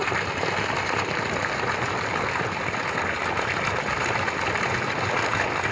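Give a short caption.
A thin stream of water falling into a pond, splashing steadily at the surface.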